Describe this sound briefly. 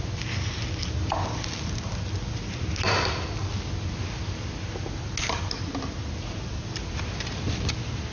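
Scattered light clicks, scrapes and knocks of a metal ice-cream scoop working lemon sorbet in a ceramic bowl, with a few clinks against a glass dessert cup. Faint overall.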